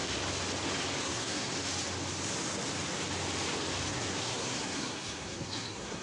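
A boat underway at sea: a steady rush of churning wake water over a low engine hum.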